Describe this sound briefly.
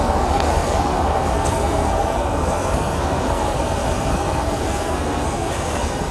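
Norfolk Southern manifest freight train braking to a stop: the brakes squeal with a high steady tone over the rumble of the rolling freight cars.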